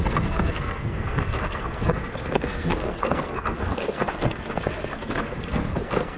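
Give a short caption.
Ibis Mojo HD4 mountain bike descending a loose rocky trail at speed: tyres crunching over stones and the bike rattling continuously, with a low wind rumble on the microphone.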